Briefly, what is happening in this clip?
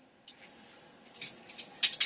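Clothes hangers clinking and scraping along a closet rail in short, irregular bursts as garments are pushed aside.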